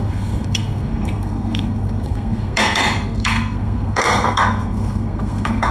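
Wooden spoon stirring a pot of lentils, scraping and knocking against it: a handful of short scrapes between about two and a half and four and a half seconds in and one more near the end, over a steady low hum.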